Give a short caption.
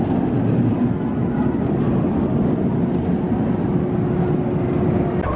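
Amusement-park ride ambience.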